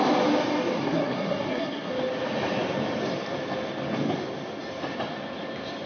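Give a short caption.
Class 390 Pendolino electric multiple unit accelerating away. Its electric whine falls a little in pitch and the rolling noise of its wheels fades as it draws away, with a few faint wheel knocks over rail joints.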